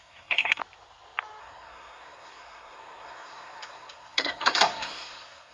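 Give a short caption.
Payphone handset.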